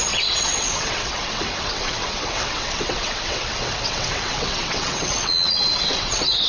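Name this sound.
birds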